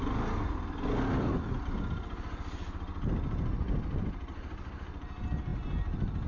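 Bajaj Pulsar RS 200's single-cylinder engine running at low revs as the motorcycle rolls off slowly. The engine note rises briefly about half a second in.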